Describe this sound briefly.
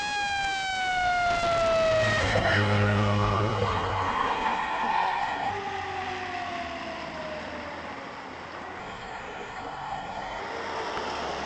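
Fire engine siren on a call, over the truck's engine rumble.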